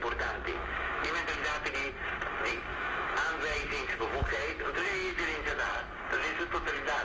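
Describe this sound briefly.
A person talking continuously, heard through a mobile phone, so the voice sounds thin and narrow, with a steady low hum underneath.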